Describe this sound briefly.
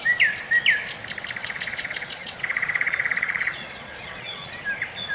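Birds singing, with many chirps and fast trills of repeated notes, overlapping throughout.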